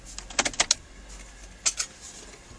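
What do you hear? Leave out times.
Small metal tools and fittings clinking, jangling and scraping in irregular clusters of sharp clicks during hand work on a diesel heater install.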